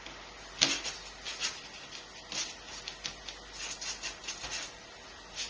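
Oil-paint brush dabbing and scraping on the painting surface in short, irregular strokes, about a dozen, the strongest about a second in.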